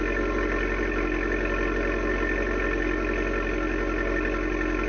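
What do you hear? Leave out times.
2012 Abarth 500C's turbocharged 1.4-litre four-cylinder idling steadily after a cold start, heard at the tailpipes of its stock (factory) exhaust. It is loud for an idling car, which the owner counts as a level to be careful with in a residential street early or late in the day.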